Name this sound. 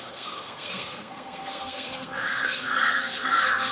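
rubbing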